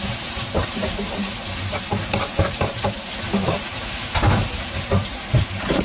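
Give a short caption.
Diced carrot and onion sizzling as they fry in a steel pan, a steady hiss.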